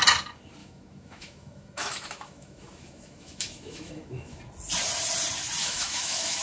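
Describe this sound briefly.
Kitchen handling sounds: a short clatter as a wire whisk is set down on a wooden cutting board, a few light knocks.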